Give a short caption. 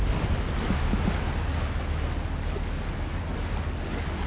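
Wind buffeting the microphone and water rushing past a moving tour boat, over the steady low drone of the boat's engine.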